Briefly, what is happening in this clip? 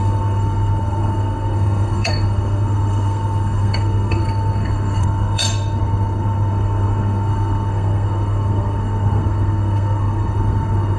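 Knife and fork cutting a slice of cake on a ceramic plate.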